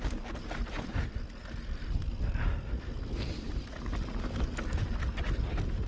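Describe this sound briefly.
Mountain bike riding down a loose dirt trail: tyres rolling and crunching over dirt and rock, with frequent clicks and knocks as the bike rattles over bumps, over a constant rush of wind noise.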